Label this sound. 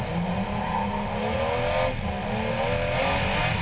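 car engine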